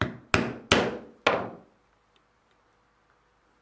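A mallet striking a small stitching chisel four times, driving its prongs through glued layers of leather to punch stitching holes. The strikes come quickly in the first two seconds, the last a little apart from the others, and each one rings briefly.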